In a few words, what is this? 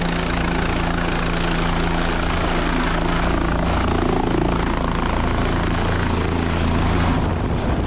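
helicopter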